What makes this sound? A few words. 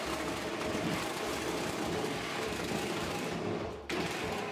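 reciprocating saw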